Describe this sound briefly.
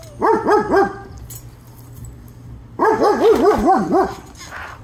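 Husky barking in short runs.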